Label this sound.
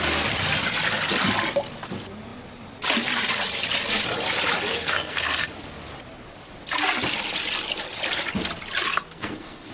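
running water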